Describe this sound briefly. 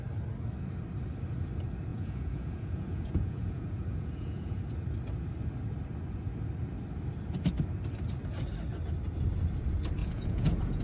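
Steady low rumble of a car idling, heard from inside the car.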